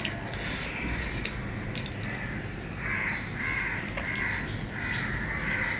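Crows cawing repeatedly, a quick run of short caws from about two and a half to five and a half seconds in, with a few sharp wet clicks of eating with the hand.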